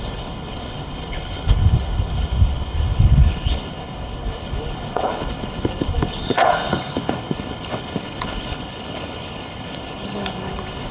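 A wooden mallet strikes a wooden ball with a sharp clack, and about a second and a half later comes a louder, ringing wooden knock as the ball reaches the wooden pins; a fainter click follows about two seconds later.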